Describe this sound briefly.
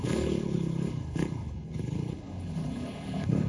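Small motor scooter engines revving, their pitch rising and falling as the riders open and close the throttle.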